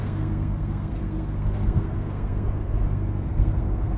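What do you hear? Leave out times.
Steady low drone of idling heavy engines, with a constant low pitched hum and a few faint knocks.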